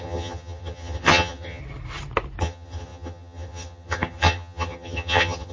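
Paper banknotes rustling and flicking as they are counted by hand, with the crinkle of clear plastic cash-envelope sleeves. A string of short, uneven crackles, the sharpest a little under one and a half seconds in.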